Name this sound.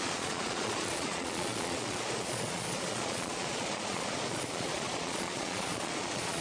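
waterfall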